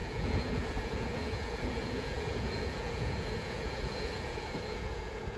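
Passenger train passing along the tracks: a loud, steady rumble of wheels on rail.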